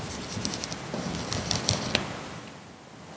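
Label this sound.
drawing strokes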